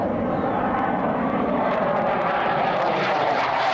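A Blue Angels F/A-18 Hornet jet flying overhead: loud jet engine noise with slowly falling tones that grows louder and harsher in the last second as the jet passes close above.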